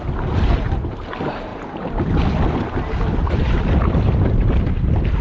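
Wind buffeting the microphone, growing louder about two seconds in, over choppy sea water splashing and slapping against the hull of a sit-on-top kayak being paddled through waves.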